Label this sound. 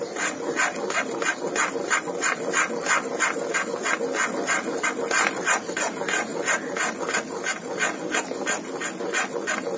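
spatula scraping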